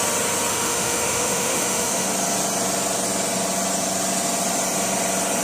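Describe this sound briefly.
An engine running steadily at a constant speed.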